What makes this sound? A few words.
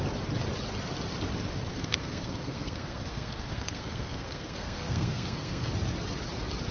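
thunderstorm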